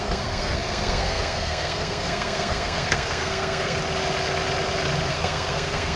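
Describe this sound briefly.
Takeuchi TB260 mini excavator running as it works gravel with its bucket.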